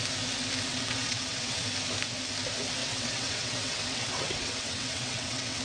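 Minced meat sizzling steadily in oil in a frying pan, over a constant low hum.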